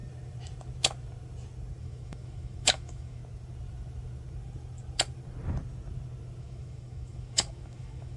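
A sugar glider coughing: four short, sharp coughs about two seconds apart, over a steady low hum. The coughing is a sign of the cold it has caught.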